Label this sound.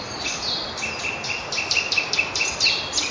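birds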